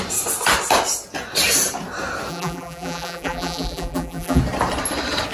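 Thin plastic carrier bag rustling and crinkling faintly as a cat moves about wearing it, with scattered short crackles.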